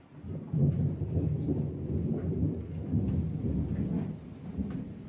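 A long, loud rumble of thunder that swells about half a second in and eases near the end, over steady rain.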